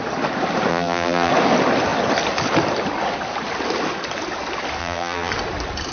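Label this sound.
waves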